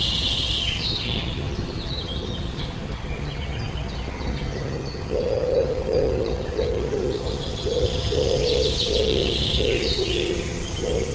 birds such forest pigeon singing
forest birds in Finland
nature, birds, field-recording